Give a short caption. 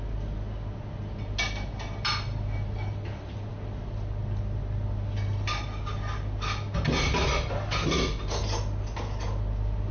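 Kitchen utensils clinking and scraping against a small saucepan and a plate as food is served out of the pan.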